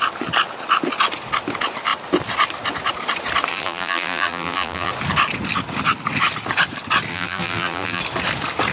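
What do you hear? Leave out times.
English bulldog panting hard and fast, a quick steady run of breaths, with low rumbles now and then.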